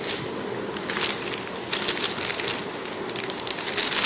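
Plastic bubble-wrap packaging crinkling and rustling as it is handled, in irregular crackles that grow denser and louder near the end.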